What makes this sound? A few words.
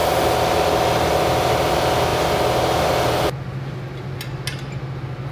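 grinder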